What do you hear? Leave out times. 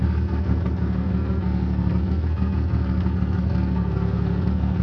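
Snowmobile engine running steadily at an even pitch, heard from on board the moving machine.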